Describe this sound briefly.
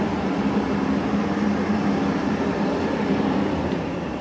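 Alexanderwerk SMZ 35/106 cutter/grinder running under its two-speed electric motor, a steady mechanical hum with several tones.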